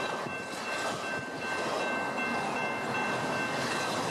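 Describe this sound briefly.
Double-stack intermodal container freight train rolling past: a steady rumble and rush of steel wheels on rail with clicks over the rail joints, under a thin steady high-pitched whine.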